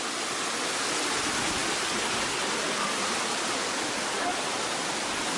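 A shallow stream rushing over layered rock ledges and small cascades, a steady, even rush of water.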